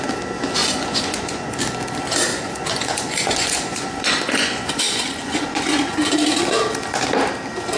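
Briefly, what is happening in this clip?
Wood fire crackling and popping inside a BioLite camp stove, over a steady high whine from the stove's electric fan.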